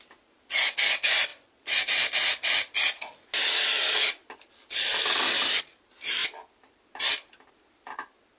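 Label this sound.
spray can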